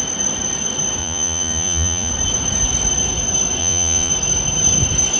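Hokuriku Shinkansen W7 series bullet train pulling slowly into the platform: a low rumble that grows slightly louder as it nears, with a steady high-pitched whine above it.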